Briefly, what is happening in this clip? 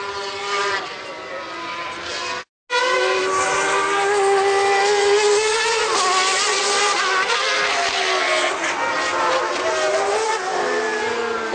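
Formula One car engines running at high revs, the pitch falling in steps as the cars brake and downshift for the corner and climbing again as they accelerate away, over and over.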